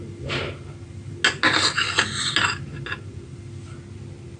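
Metal spoon clinking and scraping against a steel mixing bowl as ghee is spooned onto flour: one sharp clink about one and a half seconds in, then a short run of lighter taps and scrapes.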